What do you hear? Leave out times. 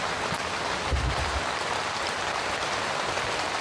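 Steady, even hiss of rain falling.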